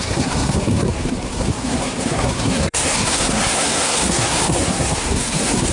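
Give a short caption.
Wind rumbling and gusting on the microphone beside swirling floodwater.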